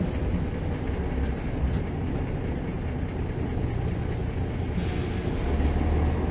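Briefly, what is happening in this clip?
Inside a Mercedes-Benz O405 city bus on the move: the engine drones low and steady over road rumble, with a few light rattles.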